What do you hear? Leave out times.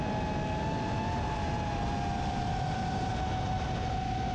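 An FPV quadcopter's EMAX 2207 1700KV brushless motors on 6S, spinning Gemfan Hurricane props, whine in flight over a constant rush of wind. The pitch shifts with throttle.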